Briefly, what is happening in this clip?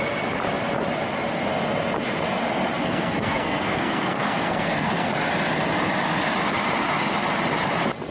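Jet engines running on an aircraft carrier flight deck, a steady noise.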